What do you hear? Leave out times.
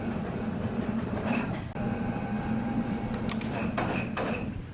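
A woodworking saw machine runs with a steady hum, and wood blocks knock and clatter sharply several times.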